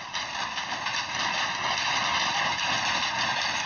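Old mechanical weaving looms running, a steady machine clatter with sharp regular clacks about two to three a second.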